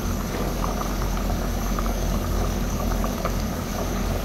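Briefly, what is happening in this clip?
Beef and potato curry boiling in a pot, a steady faint bubbling.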